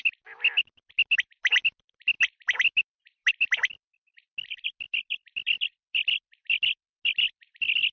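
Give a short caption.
Common quail calling: a fast run of short, high chirping notes repeated almost without pause, with a few lower notes mixed in. A recording of the kind played as a lure for migrating quail.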